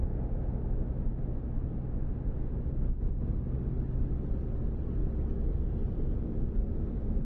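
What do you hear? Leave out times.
Car driving steadily at highway speed, heard from inside the cabin: a steady low rumble of engine and tyre noise with a faint hum.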